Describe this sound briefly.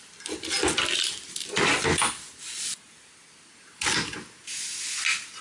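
Irregular clinks, knocks and rattles of hand tools and metal parts as the fuel tank is unbolted and lifted off a small portable generator, with short scraping stretches between the knocks.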